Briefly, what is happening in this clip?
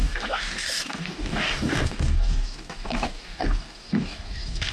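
Small-craft sounds on open water: water lapping against the hull of a drifting jet ski, with many irregular small clicks and knocks as an angler handles his rod and reel, and a couple of low thumps.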